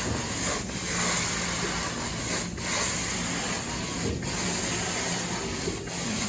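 Carpet-cleaning extraction wand spraying hot solution and sucking it back up out of the carpet: a steady rush of vacuum air and water over a low machine hum, dipping briefly about every one and a half seconds.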